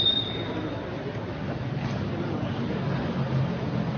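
Street noise at a bus terminus, with the low rumble of idling vehicles. A loud, shrill, steady-pitched squeal lasting under a second opens it.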